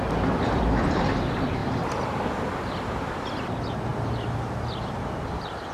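Outdoor street ambience: a steady low rumble that swells about a second in, with small birds chirping in short, high, falling notes.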